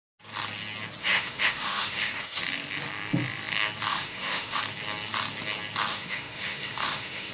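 Small electric motors of a homemade paper-airplane launcher spinning its two toy-car wheels, a steady buzz starting about half a second in, with scattered clicks and knocks.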